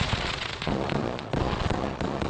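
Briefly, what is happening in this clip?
Many fireworks bursting in the sky at once: a dense, irregular run of bangs and crackling.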